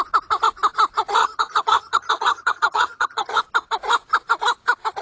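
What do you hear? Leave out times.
Chukar partridge calling.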